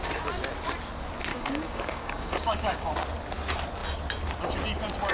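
Indistinct, distant chatter of voices from players and spectators around a ball field, with a few sharp clicks scattered through it.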